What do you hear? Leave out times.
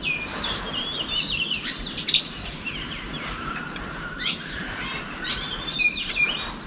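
Several birds calling and chirping at once, with many short chirps and whistles over a steady outdoor background hiss.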